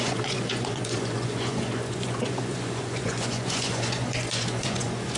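Siberian husky crunching and chewing a homemade liver dog cookie, with sharp crunches clustered near the start and again about three and a half to four and a half seconds in.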